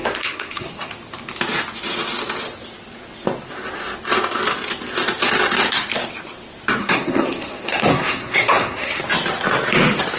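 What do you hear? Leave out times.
Unboxing a cardboard shipping box: a utility knife cuts through packing tape and the cardboard flaps are pulled open, with scattered scrapes, clicks and knocks.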